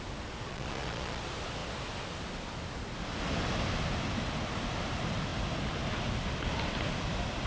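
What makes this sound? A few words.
waterfall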